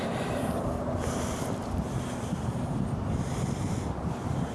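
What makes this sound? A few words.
breath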